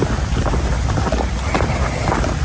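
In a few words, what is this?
footsteps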